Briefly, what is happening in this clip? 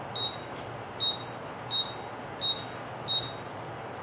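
Control panel of a Signode BXT2 battery strapping tool beeping at each button press as the strap tension setting is stepped through.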